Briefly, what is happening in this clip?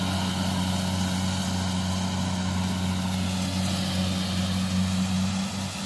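Kubota rice combine harvester's diesel engine running steadily under load as it cuts and threshes rice, with a steady drone and a hiss from the threshing. The sound grows fainter as the machine moves away.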